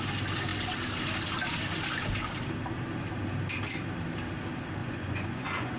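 A pot of broth simmering on a gas burner, bubbling steadily, with a few light clicks about halfway through and again near the end.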